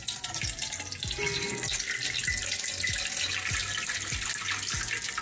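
Thick chicken curry gravy and chicken pieces poured from one aluminium pot into another, a continuous wet pour with many small splats as the curry lands.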